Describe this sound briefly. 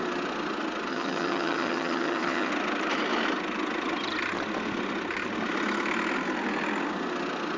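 An engine running steadily at an even pace, with no revving or stopping.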